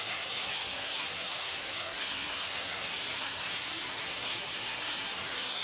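Fast-flowing water rushing through a stone basin: a steady, even rush that cuts off suddenly near the end.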